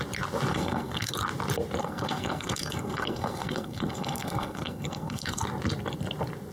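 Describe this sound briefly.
Close-miked chewing of raw croaker (민어), a dense, irregular run of small mouth clicks and bites that goes on without a break.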